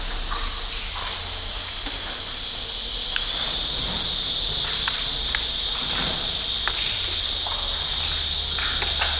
Kimyoung Lava Cave - Kimyoung Lava Cave and Manjanggul Lava Cave
Jeju Island has a series of remarkable lava tube caves. Manjanggul Cave is open to the public and people enjoy the fascinating resonance of the space by vocalising while exploring the tunnels extent. Nearby Kimyoung Cave is not open to the public...and proved a great place to enjoy the rich sonic textures of the underworld.